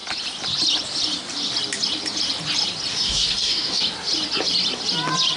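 Many small birds chirping and twittering, with the low cooing of a dove underneath. A few held steady tones come in near the end.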